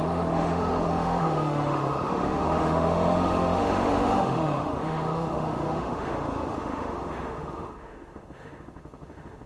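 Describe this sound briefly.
Yamaha WR250 single-cylinder motorcycle engine, revving up and falling back in steps as it runs through the gears.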